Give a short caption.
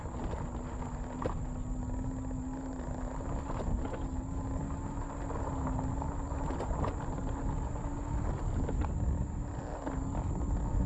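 Fat-tire electric bike riding over a rough dirt and sand trail: a steady low rumble of tyres and wind, with scattered knocks and rattles from bumps.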